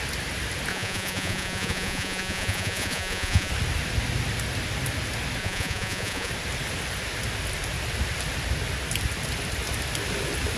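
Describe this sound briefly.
Heavy rain falling steadily in strong wind, with an uneven low rumble of gusts underneath.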